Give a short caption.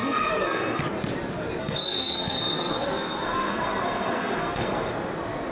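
Indistinct voices of players and spectators echoing in a gymnasium, with a few sharp bounces of the ecuavoley ball on the wooden court floor.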